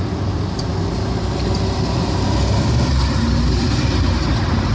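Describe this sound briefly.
Road traffic.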